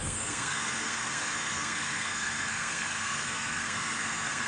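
Kia H63 horizontal machining centre's indexing pallet table rotating, a high whine coming in just after the start, dipping slightly in pitch and then holding steady over the machine's steady hum.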